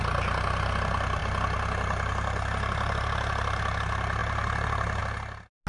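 Sonalika DI 745 tractor's three-cylinder diesel engine running steadily under load as it pulls a disc plough through the soil. The sound cuts off abruptly near the end and the engine returns a moment later.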